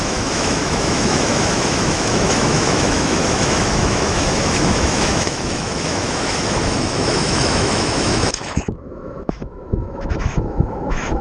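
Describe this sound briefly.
Whitewater rushing and crashing around a kayak, a loud steady roar with wind noise on the microphone.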